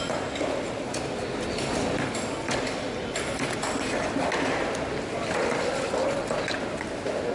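Background voices at a fish-cutting stall, with irregular sharp knocks and clicks about once a second, like blades and hands striking wooden chopping blocks.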